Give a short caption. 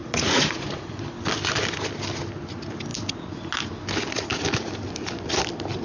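A cobbler working on a shoe by hand: irregular scrapes, taps and clinks of tools against leather and sole, with a few louder knocks and scrapes scattered through, over a faint steady hum.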